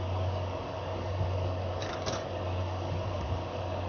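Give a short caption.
Steady hum of a kitchen fan running.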